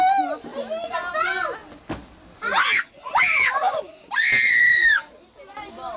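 Young children shouting and shrieking in high, excited voices, a quick run of calls with a long, loud shriek near the end.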